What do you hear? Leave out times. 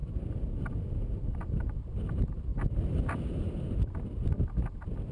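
Wind buffeting the microphone of a camera towed behind a paraglider in flight: a dense, fluctuating low rumble with scattered light clicks.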